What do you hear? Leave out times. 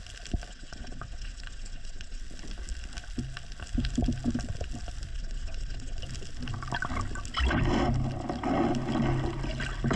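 Underwater sound of a freedive heard through the camera housing.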